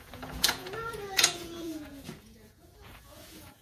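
Two sharp metallic clicks from a steel TV wall-mount bracket being worked with a tool, about half a second and one and a half seconds in, with a short quiet voice between them.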